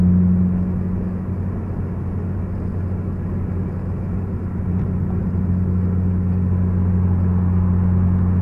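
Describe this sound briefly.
Steady in-cabin drone of a Honda Civic Si's K20Z3 2.0-litre four-cylinder engine and its tyres while cruising at about 45 mph.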